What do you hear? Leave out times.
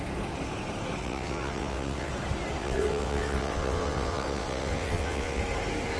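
A vehicle engine running close by under a steady low rumble.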